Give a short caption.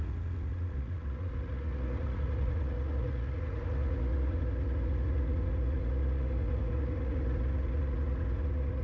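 Narrowboat's diesel engine running steadily while under way on the canal: a deep, even drone with a steady hum above it.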